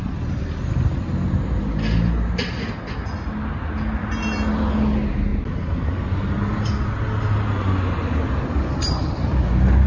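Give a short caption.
Police cars driving slowly away along a street: steady engine and tyre noise with passing traffic, and a few brief clicks.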